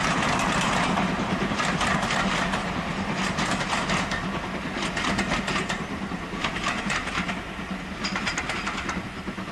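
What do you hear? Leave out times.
LMS Ivatt Class 4MT 2-6-0 steam locomotive hauling a rake of teak coaches past and away, its steam working and the coaches' wheels clicking over rail joints.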